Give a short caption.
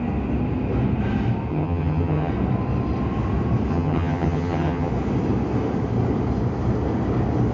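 Toei 5500-series subway train pulling away from a station.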